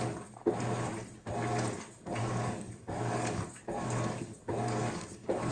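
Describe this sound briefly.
Maytag MVWX655DW1 top-load washer agitating a load of dish towels in deep, sudsy water during the wash cycle.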